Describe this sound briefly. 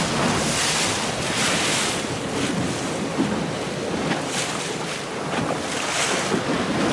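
Wind buffeting the microphone over choppy sea, with waves splashing and rushing in repeated surges.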